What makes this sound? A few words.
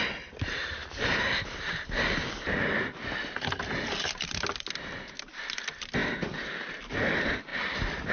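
breathing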